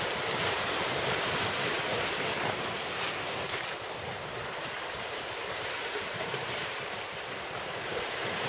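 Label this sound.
ocean waves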